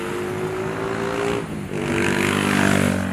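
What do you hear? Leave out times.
Boeing 747-400F's four jet engines running as the freighter rolls and turns on the runway.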